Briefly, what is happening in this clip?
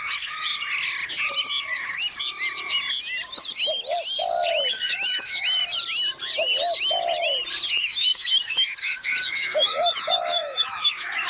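Many songbirds singing at once: a dense, unbroken tangle of quick high chirps, trills and whistles.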